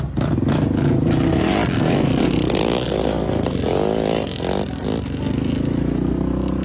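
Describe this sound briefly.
Sport quad (ATV) engine being ridden around a gravel lot, its pitch revving up and dropping back again and again, with gravel crunching and clattering under the tyres.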